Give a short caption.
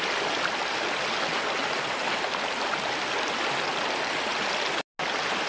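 Shallow, rocky mountain stream rushing and splashing over stones in a steady, unbroken wash of water noise.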